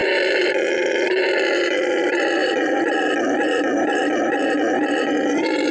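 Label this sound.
howler monkey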